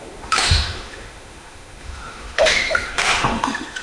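Badminton rally: sharp racket hits on the shuttlecock, one about half a second in and two more about half a second apart past the middle.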